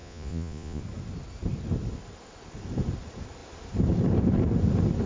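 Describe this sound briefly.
Rainforest insects buzzing steadily at a high pitch.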